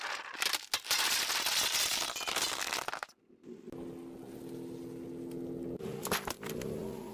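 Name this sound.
car tyre crushing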